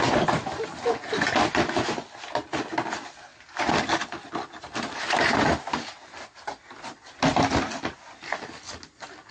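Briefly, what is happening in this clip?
Cardboard toy box being ripped open and handled.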